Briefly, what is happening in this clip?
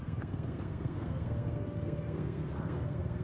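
Motocross bike engines running, a steady low drone with no letup.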